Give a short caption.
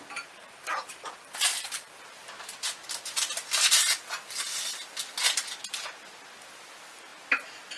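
Kitchen clatter of dishes and cutlery being handled, with sharp, irregular clinks of a bowl and spoon scattered throughout.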